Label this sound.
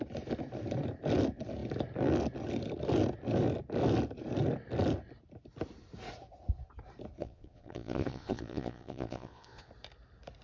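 toy truck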